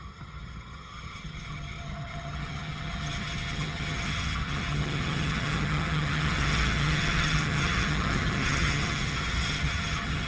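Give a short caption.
Praxis GPO skis hissing over snow on a downhill run.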